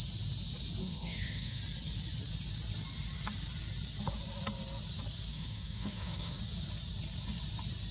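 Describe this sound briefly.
Steady high-pitched insect chorus droning without a break, with a few faint, short falling chirps.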